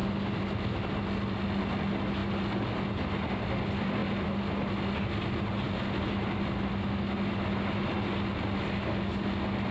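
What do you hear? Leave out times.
Steady running noise inside a moving passenger train carriage: the wheels rolling on the track, with a constant low hum throughout.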